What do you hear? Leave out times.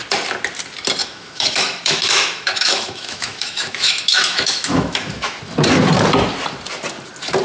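Irregular knocks, thunks and clicks of a boiled longhorn bull skull being turned, lifted and bumped against a plastic utility sink while meat is pulled off it by hand, with a few heavier thuds among them.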